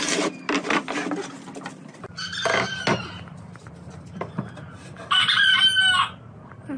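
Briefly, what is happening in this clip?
Metal bar clamps and F-clamps being unscrewed and taken off a bent plywood arch, with irregular clicks, clacks and knocks of metal and wood.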